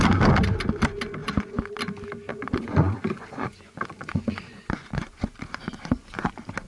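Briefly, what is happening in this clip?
Close handling noise from the camera and its mount being touched and moved: irregular clicks, knocks and rubbing.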